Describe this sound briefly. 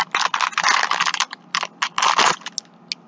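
Small plastic packaging of jewelry jump rings being handled and opened.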